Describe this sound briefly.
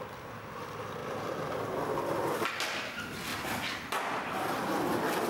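Skateboard wheels rolling on asphalt, getting louder as the board approaches.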